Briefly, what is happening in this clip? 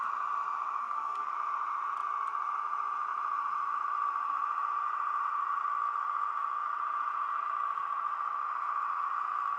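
H0-scale model tram running on its layout track.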